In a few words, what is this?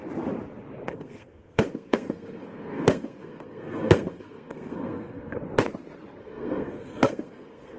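firework cake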